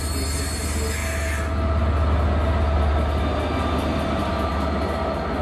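Class 67 diesel locomotive passing close along the platform, its EMD V12 two-stroke engine running with a steady low hum over the rumble of wheels on rail. A high hiss drops away near one and a half seconds in.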